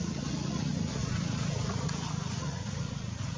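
Steady low hum of a running engine, with a faint short high chirp at the start and again near the end.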